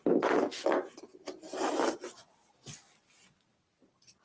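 Handling noise of someone rummaging: a quick run of rubs and knocks over the first two seconds or so, then quiet apart from a couple of faint clicks.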